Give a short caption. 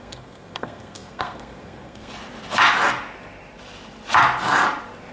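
Kitchen knife cutting an apple into small pieces on a wooden cutting board.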